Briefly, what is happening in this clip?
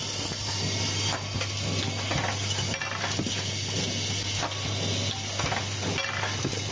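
Automatic fire-sprinkler glass-bulb assembling machine running: a continuous clatter of small metallic clicks over a steady hiss.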